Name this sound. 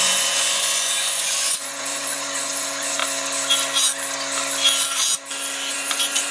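power saw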